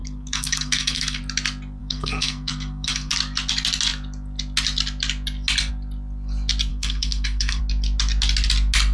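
Computer keyboard typing: quick runs of keystrokes in several bursts with short pauses between them, starting about half a second in.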